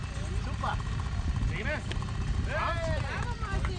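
Voices talking in short stretches over a steady low rumble.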